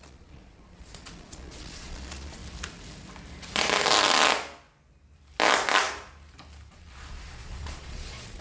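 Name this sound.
packing tape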